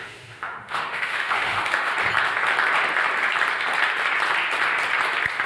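Audience applauding: the clapping breaks out about a second in and carries on at a steady level.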